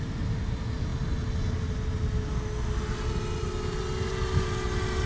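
DJI Mavic Air quadcopter's propellers whining in a steady tone, the whine and its overtones growing stronger about halfway through, over a low rumble.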